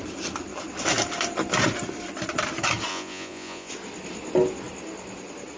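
Rustling, scraping and light knocking of a thermocol (polystyrene foam) packing insert being pulled out of a washing machine's plastic spin tub: a quick string of clicks and rustles for about three seconds, then one louder short sound past the middle.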